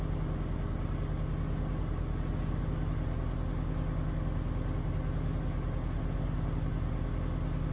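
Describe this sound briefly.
Steady, loud mechanical hum with a fast pulsing beat from the onboard machinery of a stationary trolley car, heard from inside the car.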